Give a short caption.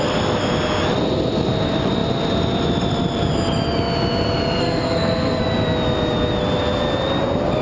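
Brushless electric motors and propellers of an FPV quadcopter, heard from its onboard camera in flight: a steady whine of several close pitches that drift apart and together as the throttle changes, over a rushing hiss.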